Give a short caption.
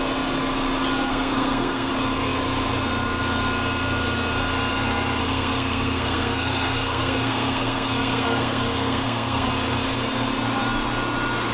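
Power sander running continuously on a Toyota FJ40 windshield frame: a steady hiss with a constant hum under it.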